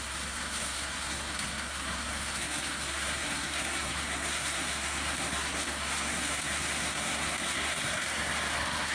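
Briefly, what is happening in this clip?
Small tractor with a front-mounted five-belt sesame reaper, its engine running with a steady low hum that grows louder as it comes closer through the crop.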